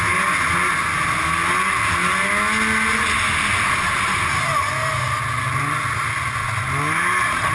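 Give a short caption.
Snowmobile engine running under the rider, its pitch rising and falling again and again as the throttle is worked, over a steady rush of wind and track noise.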